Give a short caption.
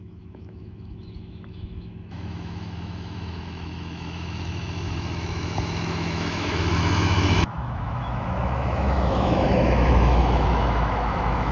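Road traffic.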